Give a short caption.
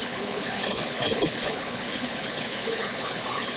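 Electric nail drill running with a steady high whine.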